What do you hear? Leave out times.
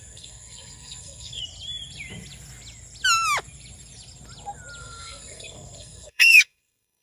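Parakeets (Indian ringnecks and Alexandrines) giving loud, harsh screeches that fall in pitch.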